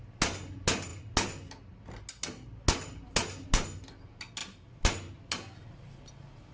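Hammer blows on a flat steel bar clamped in a bench vise, bending it over: sharp metal-on-metal strikes at about two a second, stopping about five and a half seconds in.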